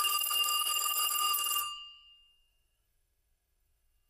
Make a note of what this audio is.
Phone Ringing #1
noise, phone, ring, ringing